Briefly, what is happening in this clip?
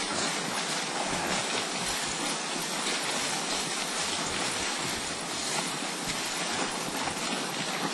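Dog sled runners sliding over snow on a trail.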